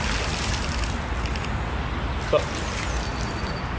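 Stream water flung up by hand and spattering back down onto the water's surface, strongest in the first second, then the steady wash of the shallow stream.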